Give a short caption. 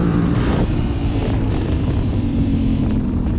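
Yamaha Raptor quad's single-cylinder engine being ridden hard, its pitch climbing through the revs and dropping back again and again.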